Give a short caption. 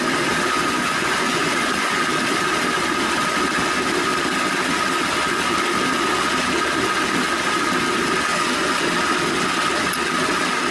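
TV-16 lathe running while a turning tool cuts a small brass part.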